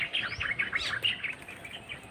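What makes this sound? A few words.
rustling branches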